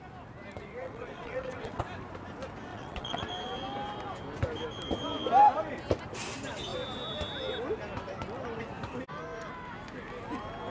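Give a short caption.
Players and coaches talking and calling out on the sideline, with four short, steady referee whistle blasts.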